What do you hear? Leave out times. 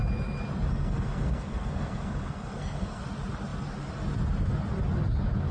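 Engine of heavy construction plant running steadily with a deep rumble.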